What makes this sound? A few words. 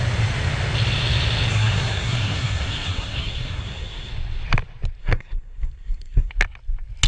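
wind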